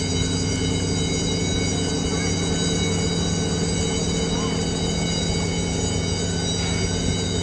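A steady, unchanging machine hum made of many steady tones, low and high, at an even level.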